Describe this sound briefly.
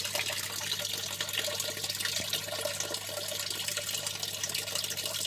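Water splashing and churning steadily at the surface of a fish tank, with a low steady hum beneath.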